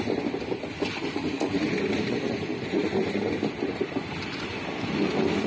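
Passenger train coaches rolling slowly past close by: a steady rumble of steel wheels on rail, broken by irregular clanks and clicks from the wheels and bogies.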